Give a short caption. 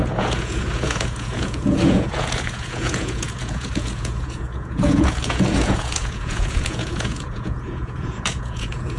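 Hands crushing and crumbling purple dyed chalk blocks mixed with glitter.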